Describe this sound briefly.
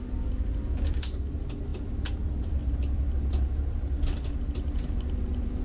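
City bus driving, heard from the driver's cab: a steady low engine drone and road rumble, with frequent short clicks and rattles from the cab.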